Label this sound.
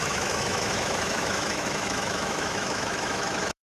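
diesel engine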